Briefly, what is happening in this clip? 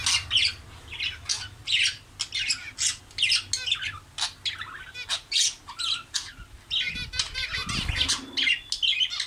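Budgerigars chattering.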